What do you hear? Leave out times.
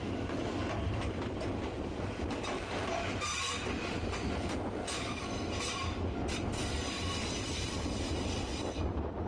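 An Ichibata Electric Railway electric train passing over a level crossing.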